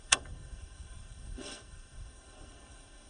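A single sharp click of the switch being flipped on a solar bore pump's MPPT controller box, switching the pump onto solar power. A short soft hiss follows about a second later, over a low steady rumble.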